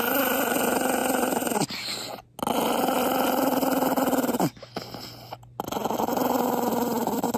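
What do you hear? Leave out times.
Maltese dog growling: a short burst.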